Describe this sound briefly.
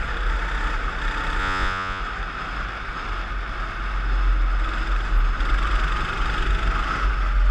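Kart engine running hard, with wind buffeting the onboard camera.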